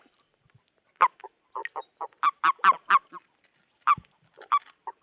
Lithuania, Stabulankiai, mating frogs
close-up recording of matings frogs